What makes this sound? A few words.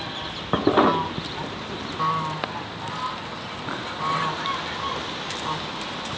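goose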